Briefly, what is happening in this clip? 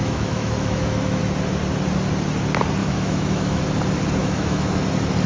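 Steady hum of a ventilation or air-conditioning fan.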